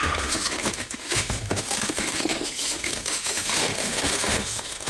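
Clear protective plastic film being peeled and pulled off a new coffee machine, crinkling and crackling irregularly with many small sharp snaps.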